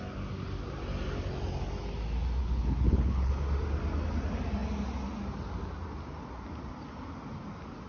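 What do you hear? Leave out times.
A car passing close by.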